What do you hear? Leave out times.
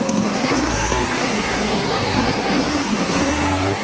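M35A2 deuce-and-a-half's turbocharged multifuel straight-six running steadily with a constant high whistle.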